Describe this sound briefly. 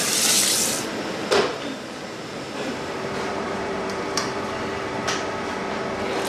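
Kitchen cooking sounds.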